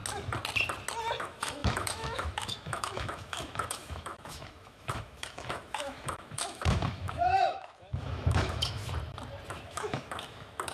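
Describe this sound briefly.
Table tennis rallies.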